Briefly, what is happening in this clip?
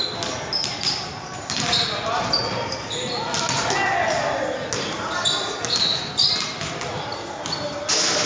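Basketballs being dribbled on a hardwood gym floor, repeated bounces echoing in a large hall, with short high squeaks from sneakers on the court.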